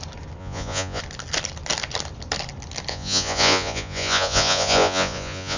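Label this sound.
foil wrapper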